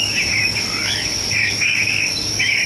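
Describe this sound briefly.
Steady high-pitched drone of insects.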